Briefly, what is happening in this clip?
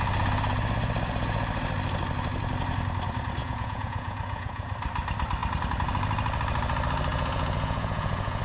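A walk-behind power tiller's diesel engine running steadily.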